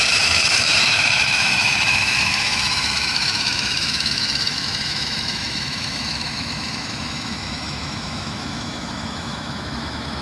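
The motor of a homemade motorized bicycle starting suddenly with a high-pitched whine as the bike pulls away. The sound is loudest about half a second in, then fades slowly as the bike rides off.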